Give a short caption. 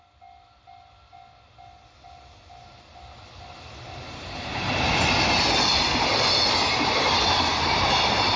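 A Japanese level-crossing warning bell pulses steadily.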